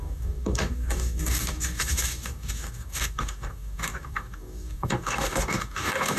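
Paper banknotes rustling and crinkling as a stack of US dollar bills is handled and counted, with one sharp click a little under a second in; the rustling gets busier near the end.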